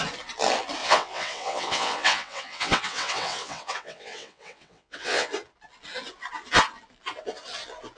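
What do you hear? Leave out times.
Inflated pink 260 latex modelling balloon being twisted and handled: rubbery squeaking and rubbing in irregular bursts.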